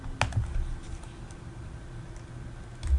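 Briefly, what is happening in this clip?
Typing on a computer keyboard.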